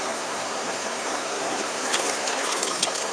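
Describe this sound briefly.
Shallow stream water running and rippling around the landing net, a steady rushing with a few small clicks.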